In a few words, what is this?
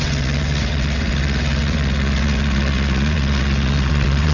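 engine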